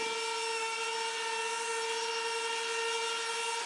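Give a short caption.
Gas leaf blower running at a steady high pitch.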